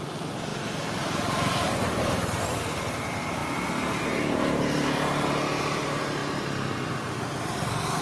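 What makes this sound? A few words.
motor vehicle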